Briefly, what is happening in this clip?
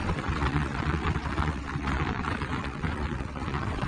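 Wind rushing over the microphone of a Yamaha MT-15 motorcycle at about 100 to 115 km/h.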